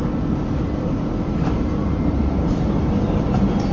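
Tram running along its rails: a steady low rumble with a constant hum and a few faint clicks from the wheels.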